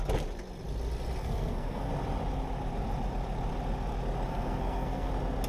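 Tecnam P2008's Rotax 912 four-cylinder engine starting, heard from inside the cockpit: the starter cranks the propeller briefly, the engine catches about half a second in and settles into a steady idle.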